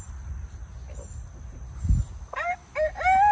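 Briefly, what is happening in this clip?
Rooster crowing.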